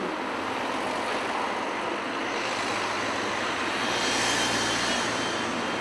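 City street traffic: a steady hiss of passing vehicles, swelling as one goes by about three and a half to four and a half seconds in.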